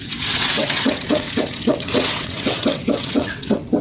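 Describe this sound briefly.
Hen clucking.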